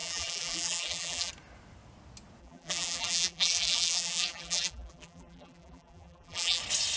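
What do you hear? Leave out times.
Aerosol can of penetrating lubricant spraying through its straw to soak a tie rod end before it is loosened.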